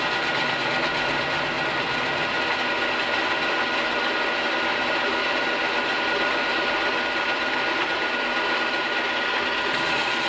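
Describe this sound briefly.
CNC-converted E1N metal lathe running, its drive and gearing giving a steady whine made of several fixed tones over a mechanical rattle as the tool turns the workpiece.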